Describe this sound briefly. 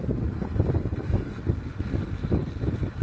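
1970 John Deere 644 wheel loader's 404 cu in turbocharged diesel running.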